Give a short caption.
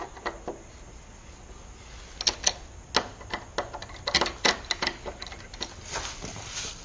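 Irregular small metallic clicks, taps and scrapes from a screwdriver working on a brass deadbolt and doorknob lock hardware, coming in clusters with short gaps between.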